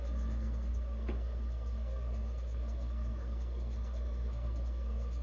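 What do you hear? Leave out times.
Colored pencil scratching softly across a coloring-book page in short, repeated shading strokes. A steady low hum runs underneath.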